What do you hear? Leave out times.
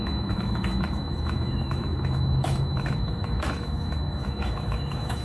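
Scattered small clicks and taps of hands handling the plastic and metal parts of a motorcycle's GPS cradle.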